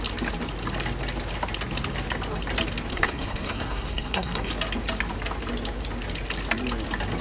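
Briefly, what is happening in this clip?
Steady rain falling during a thunderstorm, with many small drop hits crackling close by and no thunder.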